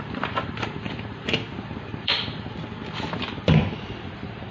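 Light clicks, a sharp tap and then a heavier knock with a low thud, just before three and a half seconds in, from things being handled around a kadai on the stove, over a steady low hiss.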